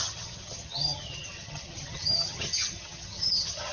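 Baby macaque crying with several short, high, thin squeaks and whimpers; one call about a second in falls slowly in pitch.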